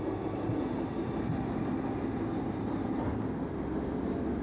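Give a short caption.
Class 313 electric multiple unit heard from inside the carriage while running along the line.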